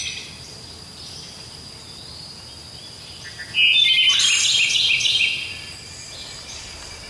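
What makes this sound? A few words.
bird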